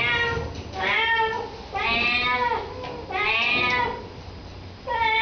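Young domestic cat, a kitten of about five months, meowing over and over: five meows about a second apart, each under a second long.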